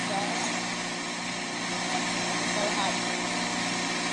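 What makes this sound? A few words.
electric mixer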